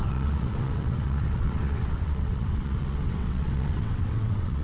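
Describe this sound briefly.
A low, steady engine hum that holds evenly throughout, with no rise or fall.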